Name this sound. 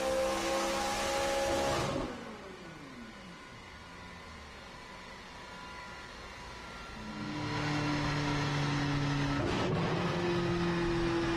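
car engine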